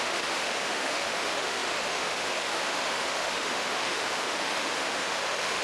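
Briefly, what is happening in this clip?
Ocean surf breaking on a rocky shore, a steady hissing wash without distinct single wave crashes.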